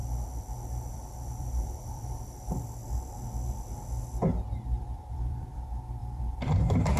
Sound effects > Objects / House appliances
COMAv-Samsung Galaxy Smartphone, CU DVD Player, Close, Start, Run, Stop, Open Nicholas Judy TDC
A DVD player closing, starting, running, stopping and opening.
close, dvd, dvd-player, open, Phone-recording, player, run, start, stop